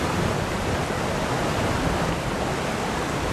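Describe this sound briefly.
Rushing water of a waterfall and the river rapids below it, a steady loud noise of falling and running water.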